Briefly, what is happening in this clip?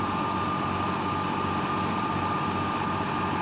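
Tractor engine running steadily, driving a wheat thresher, with a fast, even engine pulse and a thin high whine that comes and goes.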